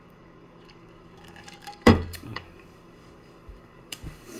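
A drink tumbler with a straw set down on a desk, making one sharp knock about halfway through, then a few lighter clicks.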